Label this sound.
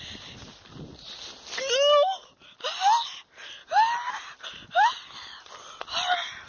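vocal cries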